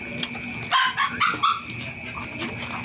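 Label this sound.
dog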